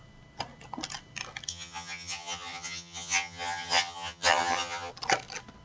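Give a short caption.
Foil Match Attax trading-card packet being torn open and crinkled in the hands.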